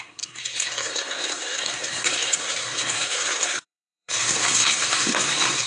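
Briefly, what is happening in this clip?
An egg frying in hot ghee in a nonstick pan.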